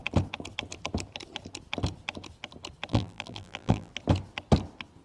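Hand hydraulic crimping tool being pumped to crimp a copper lug onto a battery cable: rapid, irregular small clicks, several a second, with a few sharper clicks in the second half.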